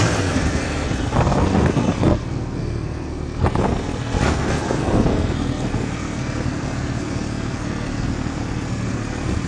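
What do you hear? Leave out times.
Supercharged inline-four engine of a Kawasaki Ninja H2 running at low speed, with repeated throttle blips, each rev rising and falling back.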